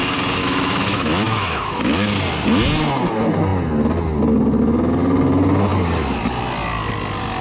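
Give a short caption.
Off-road dirt bike engine ridden hard on a rough trail, the revs rising and falling constantly as the throttle is worked.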